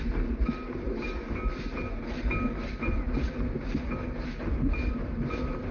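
Santal dance drums, including large kettle drums (tamak'), beaten in a fast, steady rhythm of repeated strokes. Short high notes on one pitch repeat over the beat.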